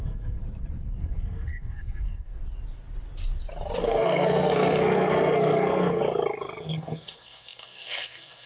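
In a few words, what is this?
elephant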